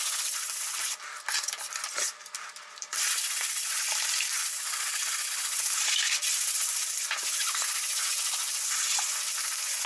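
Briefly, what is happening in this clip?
Hand sanding a sheet of wooden kit parts with 220-grit sandpaper wrapped around a sanding block.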